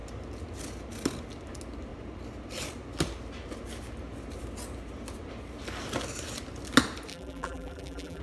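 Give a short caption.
A cardboard shipping box being cut open and its flaps pulled back: scattered scrapes, rustles and taps.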